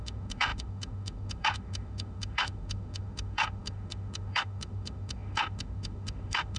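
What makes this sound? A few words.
clock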